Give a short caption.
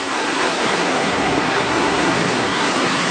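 Ceccato Aquarama Stargate S7 rollover car wash at its brush stage: the spinning nylon side and top brushes scrub a wet car with a steady, loud rushing and swishing.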